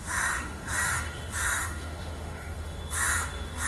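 A bird calling outdoors: three short calls in quick succession, then two more after a pause of about a second.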